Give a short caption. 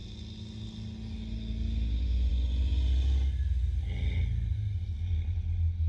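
Engine of a tracked armoured vehicle running as it drives past close by on a sand beach.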